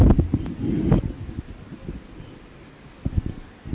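Microphone handling noise: a few loud knocks and a low rumble at the start that die away, then some quieter rustling and a couple more knocks near the end.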